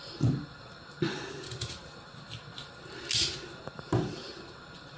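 Paring knife cutting quince into small cubes in the hand, pieces dropping into a stainless steel bowl: a few sharp taps and clicks at irregular intervals, the loudest a little past halfway.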